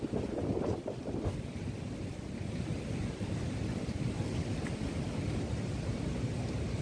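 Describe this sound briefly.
Wind rumbling on the microphone over the wash of seawater flooding the ground in a sea surge, a steady noise with no tune or voice.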